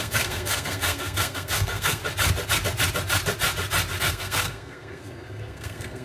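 Carrot being grated on a handheld metal grater: quick, even rasping strokes, about four or five a second, that stop about four and a half seconds in.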